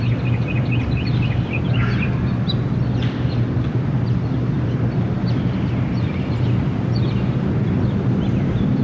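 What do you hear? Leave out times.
Birds singing and chirping.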